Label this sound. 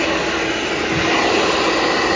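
hair dryer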